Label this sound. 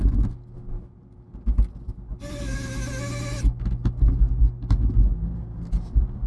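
screwdriver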